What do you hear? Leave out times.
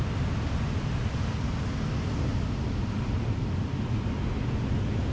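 Pacific surf breaking and washing up the sand in a steady rush, with a heavy low rumble of wind on the microphone.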